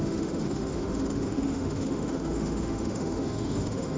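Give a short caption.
Insects trilling: a continuous high buzz with a fast pulse in it. Underneath, a faint steady low tone fades in and out.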